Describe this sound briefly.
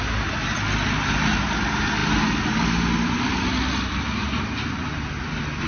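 Road traffic: cars and heavy trucks driving past close by, their engines running.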